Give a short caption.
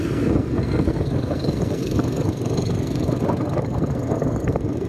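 Motorcycle riding along a road: steady engine and road noise heard from the bike itself.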